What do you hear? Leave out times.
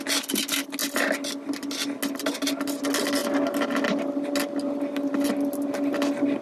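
Plastic Lego bricks clicking and rattling as loose pieces are picked from a pile on the table and pressed onto the model: many small irregular clicks, over a steady low hum.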